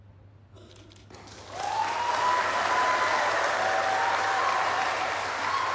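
Audience applause for a choir: a few scattered claps about half a second in, then the whole audience clapping steadily, with a few drawn-out cheers over it.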